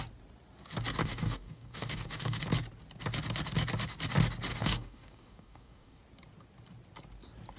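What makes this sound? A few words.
toothbrush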